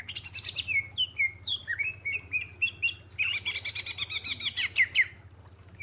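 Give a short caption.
Cucak ijo (greater green leafbird) singing.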